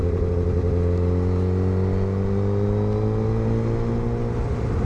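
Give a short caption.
Suzuki GSX-R1000 inline-four engine running under way, with steady wind and road noise.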